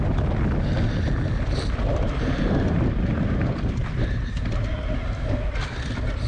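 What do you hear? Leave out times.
Mountain bike ridden over a dirt and sand trail, heard from a handlebar-mounted camera: steady wind rumble on the microphone with tyre noise and scattered rattles and knocks as the bike goes over bumps.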